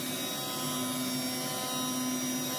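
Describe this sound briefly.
Haas UMC-500SS five-axis CNC mill roughing a copper slug with a carbide end mill under flood coolant: a steady machine hum.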